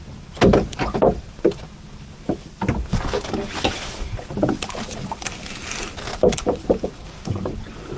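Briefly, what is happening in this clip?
Irregular knocks and bumps on a small fishing boat, with a few sharp clicks among them.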